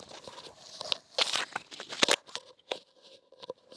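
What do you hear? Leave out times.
Close crackling, rustling and clicking as a pair of white wired earbuds and their cord are handled and fiddled with.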